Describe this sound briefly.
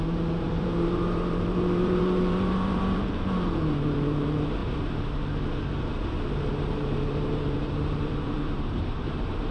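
Mazda MX-5 NB 1.6 four-cylinder through a Friedrich Motorsport Group A exhaust with tubular manifold and metal sports cat, picked up by a rear-mounted microphone while cruising: a steady exhaust drone.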